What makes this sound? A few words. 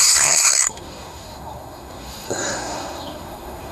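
fishing reel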